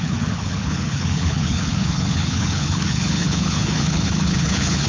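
Steady outdoor background rumble with a hiss over it, growing slightly louder toward the end, of the kind distant motor traffic makes.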